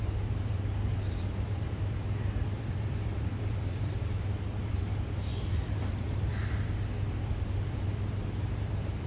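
Scattered short, high bird chirps, each a quick downward slide, with a few other brief calls, over a steady low hum.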